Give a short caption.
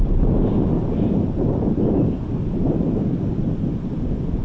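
Wind buffeting an outdoor live camera's microphone, a rumbling low rush that swells and eases in gusts. A few faint, short high chirps come through now and then.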